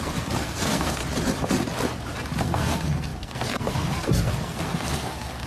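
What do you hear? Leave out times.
A water-resistant cargo liner's fabric rustling and swishing as it is handled and laid out, with scattered light clicks and knocks.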